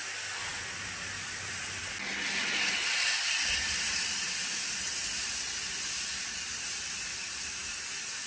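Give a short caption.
Pressure-washer foam lance spraying snow foam onto a truck's chassis and wheels: a steady, loud hiss that changes tone a few times as the spray moves.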